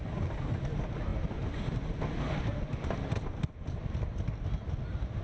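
Wooden roller coaster train rolling along the wooden track, its wheels rumbling steadily with occasional sharp clacks, heard from the front seat with wind buffeting the microphone.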